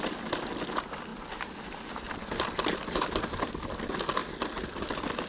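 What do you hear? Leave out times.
Cube Stereo Hybrid 140 TM electric mountain bike ridden over a rough dirt and stone singletrack: steady tyre noise on the dirt, with frequent knocks and rattles from the bike as it goes over bumps and rocks.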